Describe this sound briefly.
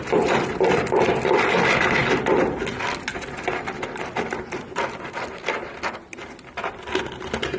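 Red squirrel scrabbling through a wooden feeder box full of sunflower seeds.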